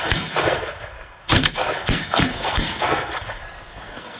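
12-gauge shotgun fire: about six sharp shots in quick succession within three seconds, some fainter than others.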